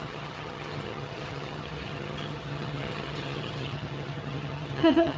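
Heavy rain falling steadily on floodwater and wet pavement, an even hiss. About three and a half seconds in, a low, steadily pulsing engine hum joins it.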